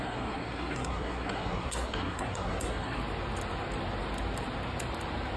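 Light metallic clicks of circlip pliers working a circlip down onto a motorcycle engine's kick-starter shaft. Three sharper clicks come about two, three and five and a half seconds in, over a steady low hum.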